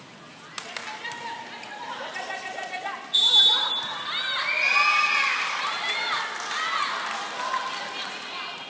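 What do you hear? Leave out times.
Indoor volleyball match heard from the stands.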